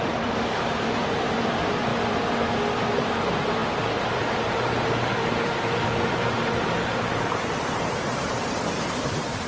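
Mountain stream rushing over rocks in small rapids: steady, even water noise.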